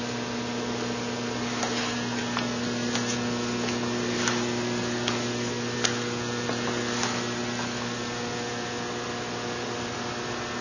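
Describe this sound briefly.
Steady low electrical hum.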